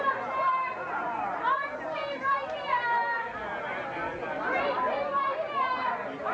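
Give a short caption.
Many people chatting at once in a room, overlapping voices with no single speaker standing out.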